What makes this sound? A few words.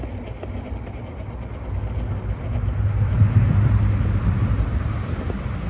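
RC car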